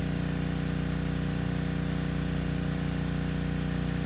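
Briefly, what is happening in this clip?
Yamaha PowerStroke 3100 PSI gas pressure washer's engine running steadily.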